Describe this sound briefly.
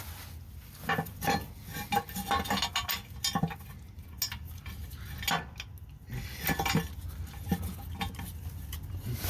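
Stamped sheet-metal torque converter cover clinking and scraping against the transmission as it is fitted by hand: an irregular run of sharp metallic clicks and knocks, a few with a brief ring.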